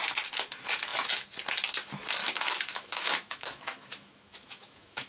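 Crinkling and crackling of a mystery-pin blind bag being torn and opened by hand, dense for about four seconds, then a few softer rustles near the end.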